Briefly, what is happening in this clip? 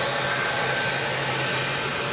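A few light knocks.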